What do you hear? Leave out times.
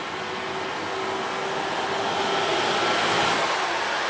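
Road traffic.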